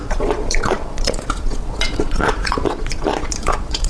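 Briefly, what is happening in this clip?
Close-miked chewing of fish roe: a dense, irregular run of crunches and small sharp pops as the eggs burst between the teeth.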